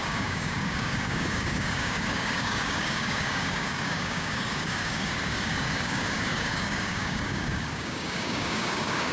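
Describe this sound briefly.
Wind buffeting the microphone over floodwater and breaking surf.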